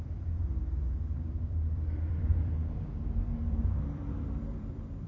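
Low background rumble that swells a little in the middle and eases off again.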